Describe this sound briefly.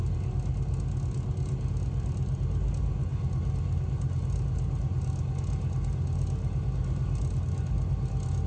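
GE diesel-electric freight locomotive engines running with a steady, deep drone as the train rolls along.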